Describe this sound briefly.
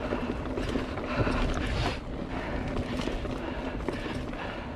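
Mountain bike ridden along a dirt trail: steady rolling noise with frequent knocks and rattles over bumps, and wind on the microphone.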